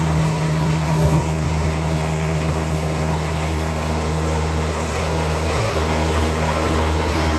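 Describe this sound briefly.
Mini skid steer's engine running steadily at an even pitch.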